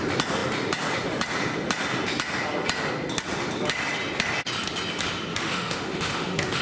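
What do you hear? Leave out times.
Blacksmith's hand hammer striking red-hot steel on an anvil, forging javelin heads.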